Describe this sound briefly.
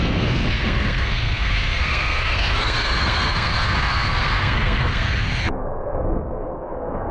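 Electric motor and drivetrain of a LOSI Promoto-MX RC motorcycle running under a heavy rumble heard from the onboard camera.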